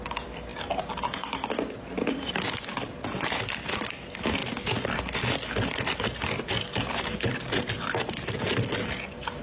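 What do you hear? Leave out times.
Hard ice being bitten and chewed close to the microphone.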